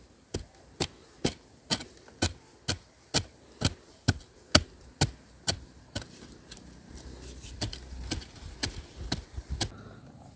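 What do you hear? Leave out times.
A hand tool striking again and again in sharp chopping strokes.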